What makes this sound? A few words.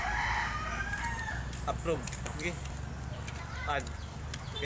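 rooster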